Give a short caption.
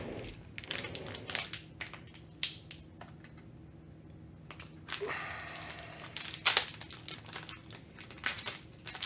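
Thin plastic penny card sleeves and their packaging crinkling and rustling as they are handled, in short irregular bursts with a couple of sharper taps. A faint steady hum runs underneath.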